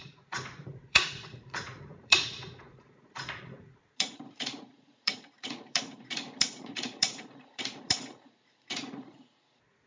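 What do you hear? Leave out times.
About twenty sharp metal-on-metal taps, each with a brief ring, as a flat steel piece is knocked against the pinned and welded birdcage flash hider of a Daniel Defense M4A1 barrel to work the pin loose.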